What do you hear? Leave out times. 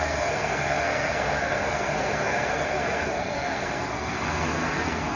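X8 Renegade multirotor drone's motors and propellers whirring steadily as it flies low and descends toward the ground to land.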